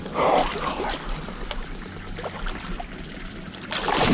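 Water splashing as a hooked tarpon thrashes at the surface: a short splash about half a second in, and a louder, longer one near the end.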